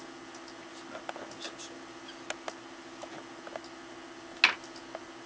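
Scattered faint clicks and taps, with one sharper click about four and a half seconds in, over a steady low hum.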